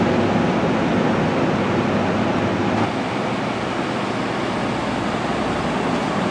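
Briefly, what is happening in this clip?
Small ocean waves, about 2 to 4 feet, breaking on a sandy beach: a steady, even wash of surf noise.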